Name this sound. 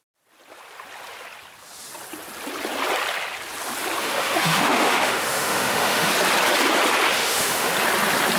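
ocean waves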